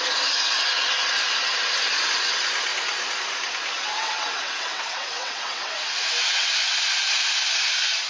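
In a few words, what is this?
steam locomotive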